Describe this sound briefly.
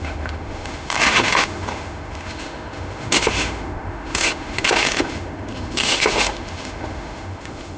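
Kitchen knife slicing through a cabbage wedge on a wooden cutting board.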